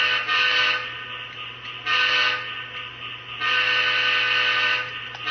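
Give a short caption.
Model GE B23-7 diesel locomotive's QSI sound decoder sounding a multi-note air horn through the model's small speaker: five blasts, the first and fourth long, the others short, over a steady background hum.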